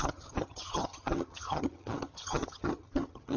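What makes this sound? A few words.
ice eating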